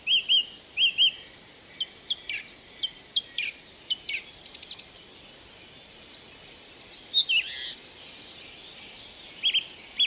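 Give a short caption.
Birds singing: phrases of short, quick, high chirps repeated in runs, with a few rising whistled notes and pauses between the phrases.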